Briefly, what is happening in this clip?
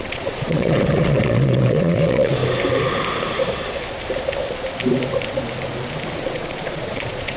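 Underwater recording: a steady hiss.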